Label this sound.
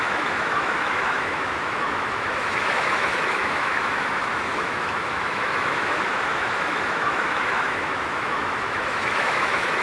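water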